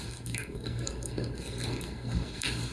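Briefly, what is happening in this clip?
Eating sounds: biting into and chewing fried chicken wings and french fries, with scattered short crunches and clicks that come thicker a few times.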